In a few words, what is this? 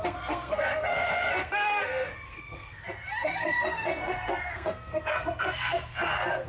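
chicken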